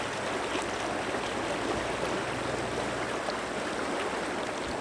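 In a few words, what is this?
river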